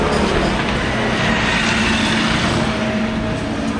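Steady city street noise, mostly the rumble of road traffic, with a faint low engine hum underneath.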